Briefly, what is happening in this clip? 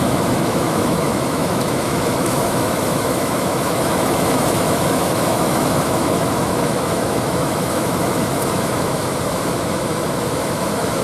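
Heavy surf: large waves breaking one after another in a steady, unbroken rushing noise of water.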